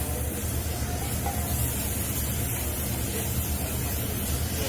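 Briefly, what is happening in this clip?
Food sizzling on a teppanyaki iron griddle: a steady, even hiss.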